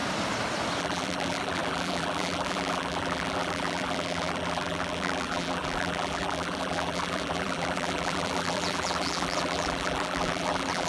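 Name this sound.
stream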